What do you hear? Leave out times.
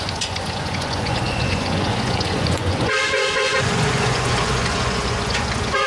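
Oil sizzling steadily as battered pork rib pieces deep-fry in a wok.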